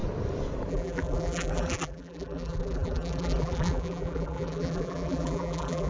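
Camera handling noise as the GoPro is gripped and pulled off its mount: a few knocks and rustles over a steady low rumble.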